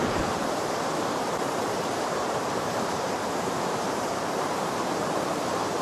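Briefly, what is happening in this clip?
Rushing water of a mountain stream: a steady, loud rush of moving water.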